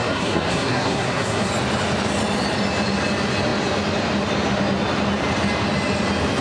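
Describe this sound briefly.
Double-stack intermodal well cars rolling past at close range: a steady, loud rumble of steel wheels on rail, with a constant low hum underneath.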